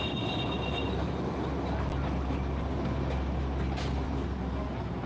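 Darjeeling Himalayan Railway toy train running, heard from on board: a steady low rumble of the moving carriage with wheel clatter and scattered knocks, the sharpest about four seconds in. A brief high tone sounds in the first second.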